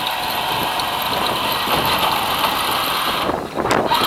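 A 21st Century Toys 1:9 scale radio-controlled M1 Abrams tank drives across wooden dock boards, its electric drive and tracks running steadily. There is one sharp knock near the end.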